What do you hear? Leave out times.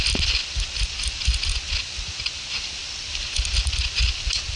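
Footsteps crunching and rustling through dry leaf litter and twigs, with irregular low thumps from the walking, body-worn camera.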